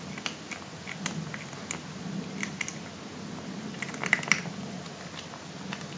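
Kitten eating dry kibble: faint, irregular crunches as it chews, with a short run of louder crunches about four seconds in.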